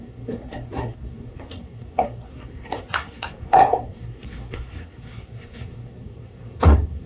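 Light handling of a small cardboard jewelry box and a fabric drawstring pouch: scattered soft clicks and rustles as the box is opened and the pouch taken out, with a dull thump about six and a half seconds in.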